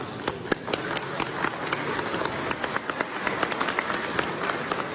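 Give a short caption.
Crowd applauding.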